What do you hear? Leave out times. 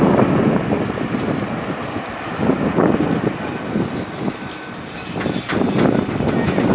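Airbus A380's four turbofan engines rumbling as the airliner flies overhead, an uneven roar that swells and fades several times.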